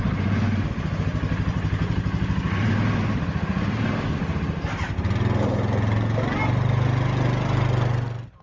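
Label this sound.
ATV engine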